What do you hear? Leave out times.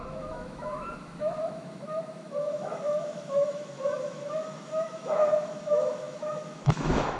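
A pack of rabbit hounds baying on a chase.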